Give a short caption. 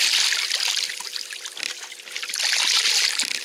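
A hooked smallmouth bass thrashing and splashing at the water's surface as it is played beside the boat.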